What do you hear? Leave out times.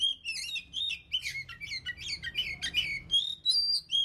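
Oriental magpie-robin (kacer) singing.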